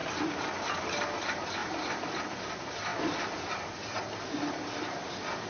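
Arterki MF127B saw blade grinding machine running, a steady hiss under a regular series of short rasping strikes, about two to three a second, as its grinding wheel works along the teeth of a circular saw blade.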